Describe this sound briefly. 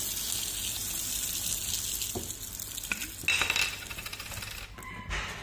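Soapy sponge and a mobile phone handled wet in a stainless steel kitchen sink: scattered light knocks and clicks.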